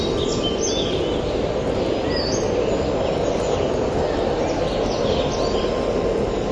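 Steady outdoor background noise, an even rushing hiss, with birds chirping and calling over it in short, scattered notes.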